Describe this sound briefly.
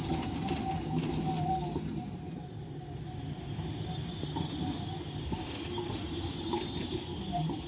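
Alstom Citadis tram rolling past close by on a curve.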